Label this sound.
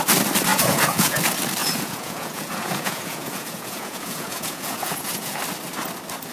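footsteps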